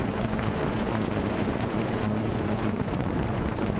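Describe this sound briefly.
Quadcopter drone's motors and propellers humming steadily, with wind noise on the microphone.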